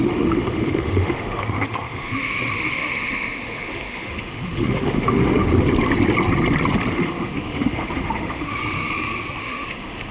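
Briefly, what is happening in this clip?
Scuba diver breathing through a demand regulator underwater: a hissing inhale with a faint whistle.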